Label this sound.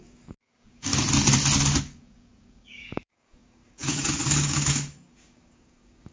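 cube-solving robot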